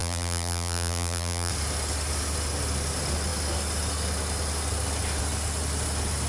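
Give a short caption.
Steady low engine rumble under an even, constant hiss of water spraying against the outside of a railway passenger carriage during washing, heard from inside the carriage.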